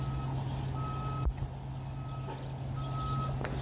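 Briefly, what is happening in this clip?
Reversing alarm of a hi-rail pickup truck backing along the rails.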